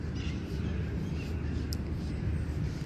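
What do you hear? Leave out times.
Crows cawing several times, in short calls, over a steady low outdoor rumble.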